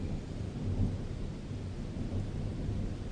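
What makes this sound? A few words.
thunder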